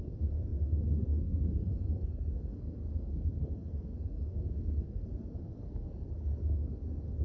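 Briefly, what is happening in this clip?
Car interior road noise while driving.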